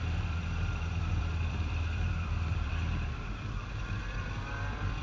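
Car engine idling steadily as a low hum, which drops away about three seconds in.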